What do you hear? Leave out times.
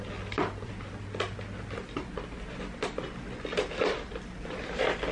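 Cardboard box and plastic packaging being handled and opened by hand.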